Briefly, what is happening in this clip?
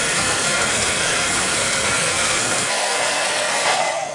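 Handheld hair dryer blowing steadily at full power.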